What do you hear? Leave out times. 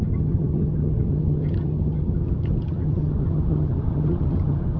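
Steady low rumble of tyre and engine noise inside a moving car's cabin, with a few faint clicks.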